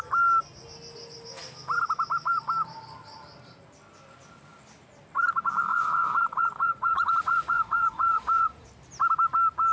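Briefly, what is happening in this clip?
Zebra dove (perkutut) cooing: repeated phrases of rapid staccato coo notes with short pauses between them.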